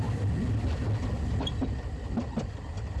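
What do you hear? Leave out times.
Narrow-gauge train behind a Saxon IV K steam locomotive running on the rails, heard from the carriage.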